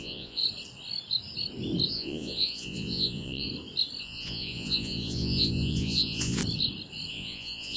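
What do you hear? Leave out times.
Night chorus of frogs and insects at a waterhole.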